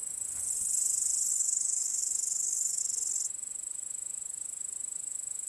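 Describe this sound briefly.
Insects chirring in a steady, high-pitched chorus, an autumn field-and-forest soundscape.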